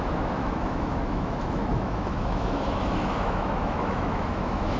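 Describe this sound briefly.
Steady road traffic noise from cars driving on a rain-wet street, swelling and fading a little as vehicles pass.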